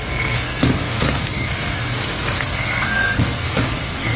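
Meat and ground spices sizzling and bubbling in oil in a pan while being stirred with a silicone spatula, with a few light clicks of the spatula against the pan.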